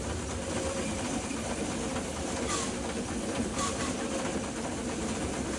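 Steam train running along the track: a steady running rumble, with the wheels clicking over rail joints a few times.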